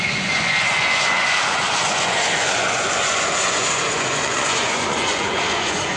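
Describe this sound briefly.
Jet airliner taking off: a loud, steady engine rumble with a high whine that slowly falls in pitch as it passes.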